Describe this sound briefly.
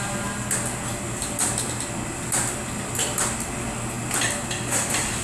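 Kitchen utensils clinking and tapping against dishes and a cake turntable.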